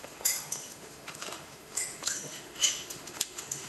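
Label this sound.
spoon and bowl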